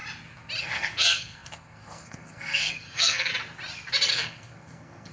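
Mitred conures giving loud, harsh screeching calls, several in a row about a second apart.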